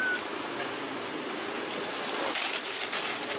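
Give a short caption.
Forest ambience with dry leaves rustling and crackling as macaques move over the leaf litter.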